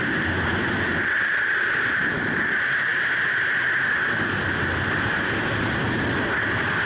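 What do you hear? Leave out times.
Freefall wind rushing over a helmet-mounted camera's microphone: loud and steady, without a break.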